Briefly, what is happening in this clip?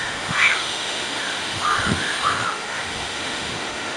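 Crows cawing.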